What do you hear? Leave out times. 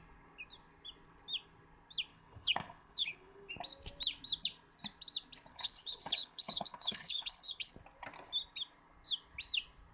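Newly hatched chicks (Korean green-egg chickens, 청계) peeping: quick runs of short, high, downward-sliding cheeps with brief pauses between runs, over a faint steady hum.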